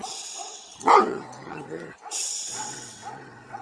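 A goat-guarding dog barking at a stranger, with one loud bark about a second in and quieter short calls around it.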